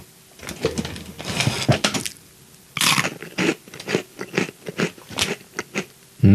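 A Snyder's of Hanover pretzel rod eaten close to the microphone: a crinkle of the bag, a sharp snapping bite about three seconds in, then crunchy chewing. Near the end a loud hummed voice comes in, its pitch rising and then falling.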